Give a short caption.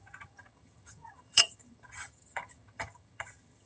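Eating rice by hand from a steel plate: fingertips scraping and pressing grains against the metal, with scattered small clicks and a few sharper smacks.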